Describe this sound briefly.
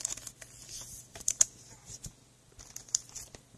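Trading cards being slid into thin plastic card sleeves: scattered plastic crinkles, soft clicks and swishes.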